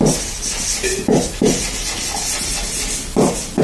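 Whiteboard marker writing on a whiteboard: about five short, faint strokes and taps as the letters are formed, over a light room hiss.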